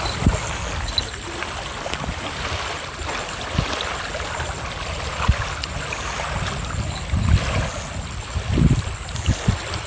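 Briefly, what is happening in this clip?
Small waves of lake water lapping on a stony shore.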